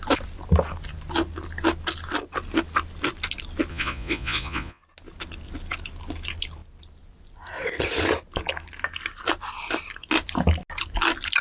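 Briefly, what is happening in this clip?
Close-miked chewing and crunching of food: dense, sharp, irregular mouth clicks.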